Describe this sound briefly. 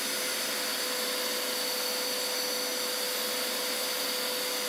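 Hoover Power Scrub Elite carpet cleaner's suction motor running steadily with a high whine, pulling through its hose and hand upholstery tool.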